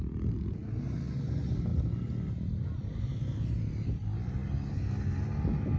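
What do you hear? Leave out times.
Dirt bike engines revving and running hard through loose sand, the pitch rising and falling with the throttle.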